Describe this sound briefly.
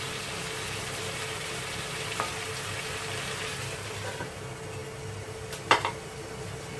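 Shrimp sizzling in garlic butter and oyster sauce in a nonstick wok.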